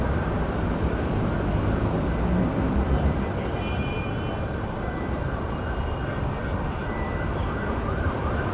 Bosque Izquierdo, Bogotá, Colombia - LA Calle 19 con 3 entre un edificio.
En el centro de Bogotà.
Distrito Capital de Bogotá, Colombia, 24 May 2013, ~06:00